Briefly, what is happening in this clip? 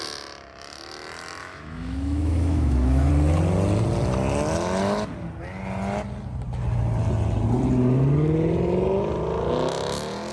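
Sports cars accelerating hard away one after another, each engine note climbing as it revs up, with sudden breaks between runs. The first is a Jaguar F-Type pulling out.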